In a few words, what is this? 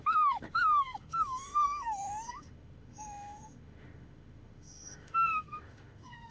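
dog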